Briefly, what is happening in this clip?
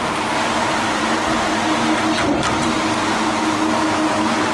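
Shima Seiki SES234CS computerized flat knitting machine running, its carriage moving along the needle bed with a steady mechanical whir and hum and occasional sharp knocks.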